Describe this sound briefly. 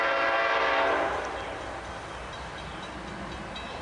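Air horn of a GE ES44AC diesel locomotive sounding a series of blasts at a grade crossing: mostly long blasts.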